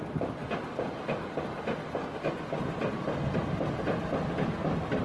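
Ford F350 Super Duty's 6.8-litre V10 gas engine running, heard as a steady, rapid, uneven clatter.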